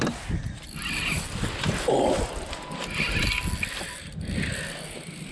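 Spinning reel being cranked as a bass is played from a fishing kayak, with a couple of sharp knocks of rod and gear against the kayak right at the start.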